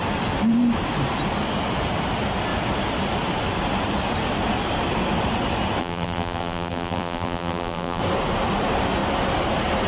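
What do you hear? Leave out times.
Steady outdoor city background noise.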